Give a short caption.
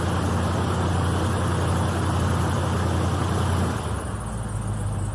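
Airboat engine and air propeller running steadily.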